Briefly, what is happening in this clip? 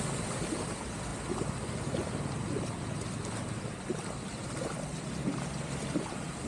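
A vehicle's engine running steadily as it drives through shallow floodwater, with the steady swish of water under the wheels.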